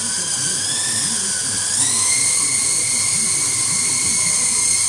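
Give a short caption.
Twister Bell 47 RC helicopter's electric motor and rotors whining in flight.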